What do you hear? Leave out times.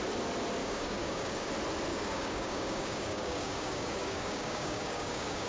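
A full grid of MotoGP racing motorcycles' 1000 cc four-stroke engines revving hard together at the race start. The sound is a loud, dense wall of engine noise with faint rising and falling pitches.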